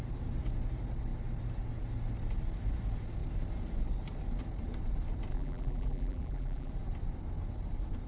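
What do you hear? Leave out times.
Car driving: a steady low rumble of road and engine noise.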